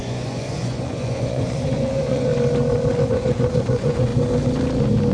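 Motorcycle engine pulling under acceleration: its pitch dips briefly, climbs over about two seconds, then holds a steady drone while it grows louder.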